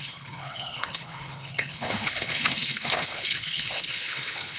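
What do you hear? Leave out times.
Garlic cloves being pounded in a stone mortar with a pestle: a long run of irregular knocks.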